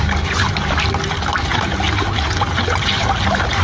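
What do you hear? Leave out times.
A wooden stick stirring a thick milky liquid in a plastic bucket, with irregular sloshing and short scrapes and knocks against the bucket.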